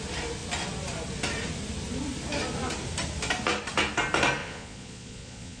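Diced chicken and beef sizzling on a hibachi teppanyaki griddle, with sharp clacks and scrapes of metal utensils on the hot plate, thickest in a quick run about three to four seconds in. After that only the sizzle remains, quieter.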